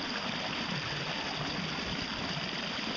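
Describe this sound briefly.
Steady rush of churning, bubbling water.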